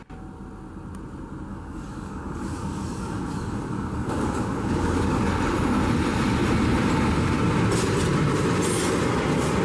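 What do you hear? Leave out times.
Passenger train passing close by on the rails.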